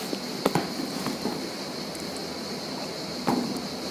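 A few short knocks and scrapes of a phone being handled and set down on a mesh table, over a faint steady background.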